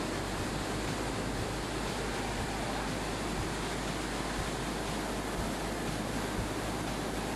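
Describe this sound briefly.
The Krimml Waterfalls, a large alpine waterfall: a steady, dense rush of falling and churning white water.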